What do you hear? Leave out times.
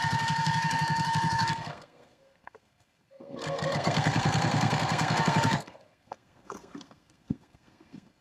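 Sewing machine stitching in three runs, a short one, a longer steady one and another short one, while the binding is sewn around the bag's edge. Small clicks of fabric handling come in the pauses between runs.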